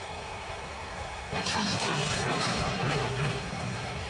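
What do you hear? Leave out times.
JNR DE10 diesel-hydraulic shunting locomotive, its V12 diesel running as it works a rake of freight wagons.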